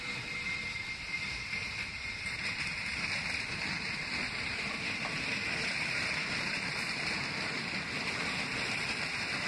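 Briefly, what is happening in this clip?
New York City subway train moving along the platform track, with a steady rumble and rattle of wheels on rails.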